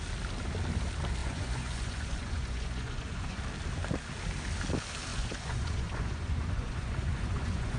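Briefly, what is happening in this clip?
Wind rushing and buffeting the microphone from a moving car, a loud, steady, rumbling roar with a few sharp clicks.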